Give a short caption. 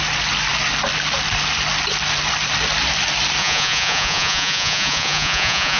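Chanterelle mushrooms, bacon and peppers sizzling steadily in a frying pan, still cooking off the water from the mushrooms. A few light spatula scrapes and taps come as they are stirred.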